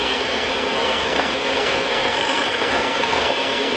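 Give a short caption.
Electric hand mixer running at a steady speed, its beaters whirring through batter in a glass bowl.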